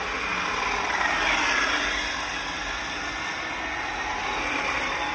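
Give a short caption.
Remote-control drift cars sliding around on polished concrete, a high whine rising and falling in pitch again and again as they speed up, slow and slide.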